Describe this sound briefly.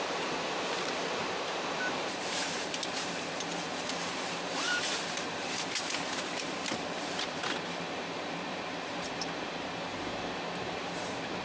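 Scattered clicks and knocks.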